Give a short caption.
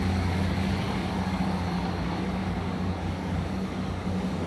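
Class 158 diesel multiple unit pulling out under power.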